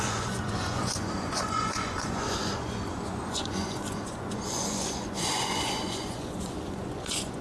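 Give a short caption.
Knife slicing and skin peeling away from the muscle of a hanging whitetail deer as it is skinned: faint, scattered small clicks and snips.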